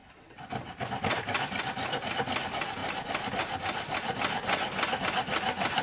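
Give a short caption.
Coping saw cutting through white plastic pipe by hand in quick back-and-forth strokes.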